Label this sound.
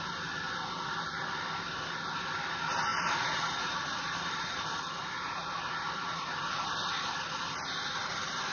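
band saw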